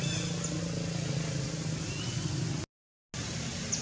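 Steady low rumble of a running engine, with a few faint high chirps over it. The sound cuts out completely for about half a second just before three seconds in. Then the rumble resumes, and a short high squeak comes near the end.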